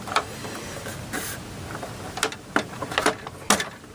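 Hard plastic clicks and taps from the toy fire truck's plastic ladder assembly as its gear is fitted into the socket in the truck body: one near the start and a quick run of four in the second half, the last the loudest.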